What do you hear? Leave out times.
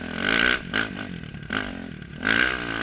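Dirt bike engine working uphill on a trail, its revs rising and falling constantly, with the throttle briefly shut off several times.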